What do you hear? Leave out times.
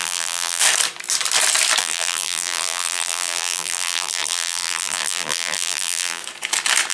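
Plastic outer wrapper and foil inner packet of a pack of puff pastry crinkling as they are opened and peeled back by hand. It comes in long stretches of crackling.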